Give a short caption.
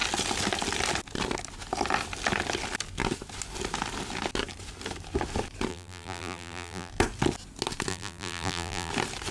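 Blocks of gym chalk being squeezed and crushed by hand, crumbling into a powdery pile with dense, irregular dry crunching and crackling.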